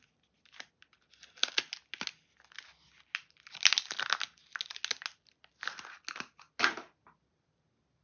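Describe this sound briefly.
Paper soap wrapper being unfolded and torn off a bar by hand.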